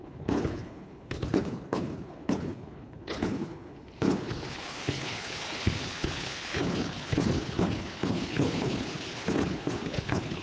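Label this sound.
fireworks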